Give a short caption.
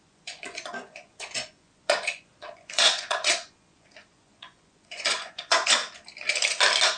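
Cookie cutters clattering and clinking as they are picked out of a metal tin and set down on the table, in irregular bursts.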